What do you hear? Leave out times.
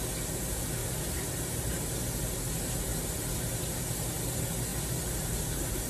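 Kitchen tap left running into the sink, a steady rush of water.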